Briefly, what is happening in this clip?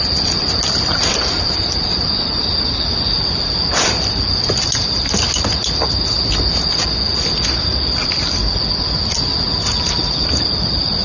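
Steady high-pitched trill of crickets.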